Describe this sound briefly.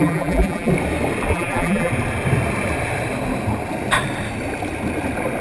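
Underwater sound heard through a GoPro camera's homemade waterproof case.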